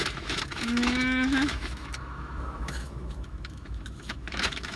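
Rustling and crinkling of fast-food packaging and sauce packets being handled, with a short hummed "mm" about half a second in and a few light clicks near the end. A low steady rumble of wind through a cracked car window sits underneath.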